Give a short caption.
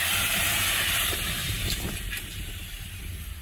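Suzuki Jimny's 1.5-litre four-cylinder petrol engine running at low revs as the car crawls over rutted dirt.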